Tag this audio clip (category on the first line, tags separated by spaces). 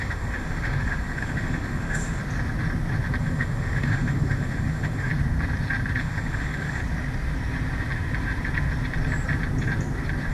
Soundscapes > Nature
artistic-intervention nature raspberry-pi sound-installation natural-soundscape Dendrophone field-recording phenological-recording alice-holt-forest soundscape data-to-sound modified-soundscape weather-data